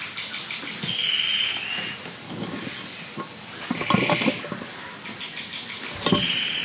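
Birdsong: a quick trill of high notes, a lower buzzy note and a short rising note, sung twice. A few knocks of boots stepping on a wooden floor come between the phrases.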